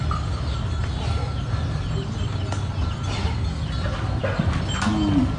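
Farmyard ambience: a steady low rumble with faint scattered chirps and clicks, and one short, faint animal call about five seconds in.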